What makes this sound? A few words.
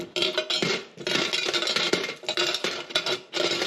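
coins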